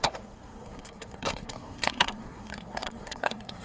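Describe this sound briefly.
Irregular clicks, taps and rustles of handling noise.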